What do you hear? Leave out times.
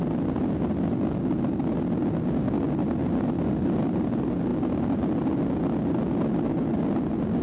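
Steady low rumble of a Boeing 737-400's CFM56 engines, heard inside the passenger cabin as the airliner taxis at low power, with no change in pitch or loudness.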